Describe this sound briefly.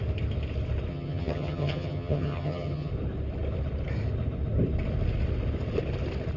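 Fishing boat's engine running with a steady low rumble, with water splashing as a tangled porbeagle shark thrashes at the surface beside the hull.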